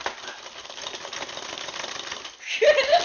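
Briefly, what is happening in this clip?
Rapid plastic clattering of a Rock 'Em Sock 'Em Robots toy as both handles are pumped and the robots' arms punch.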